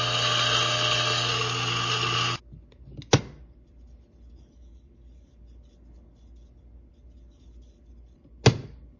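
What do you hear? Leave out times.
DF64E single-dose flat-burr coffee grinder running and grinding espresso beans.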